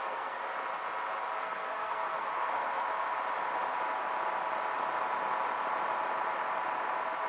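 Powered parachute's engine and pusher propeller running steadily in cruise flight, an even drone with a faint steady hum.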